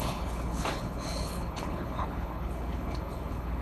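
Steady low background hum with a few faint clicks and rustles of handling; the sharpest is a single click about a second in.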